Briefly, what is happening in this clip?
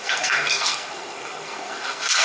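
Small spatula stirring and scraping face-mask gel inside a sachet: two bursts of quick scratchy clicks and crinkles.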